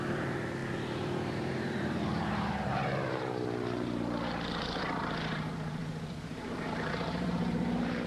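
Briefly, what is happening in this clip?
Propeller biplane's piston engine droning as it flies low overhead.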